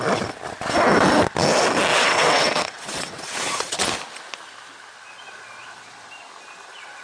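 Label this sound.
stream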